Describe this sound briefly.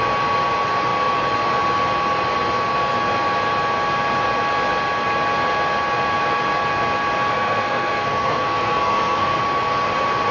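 Kirby Heritage II Legend upright vacuum switched on.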